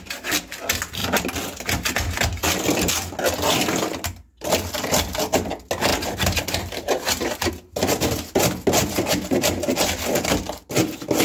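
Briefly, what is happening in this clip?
Loose, half-melted ice and frost being scraped and shoved across the aluminium-lined floor of a defrosted chest freezer: a continuous crunching and scraping, broken by a few brief pauses.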